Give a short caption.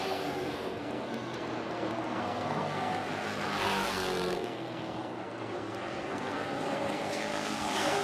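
Pro truck race engines running hard around the oval, several at once, their pitch rising and falling as trucks pass. The sound swells several times as trucks come by.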